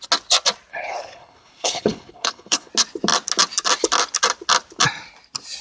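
A series of sharp crunches and knocks, coming fastest about halfway through at roughly three a second, from a person working at a car whose doors are frozen shut in hard frost.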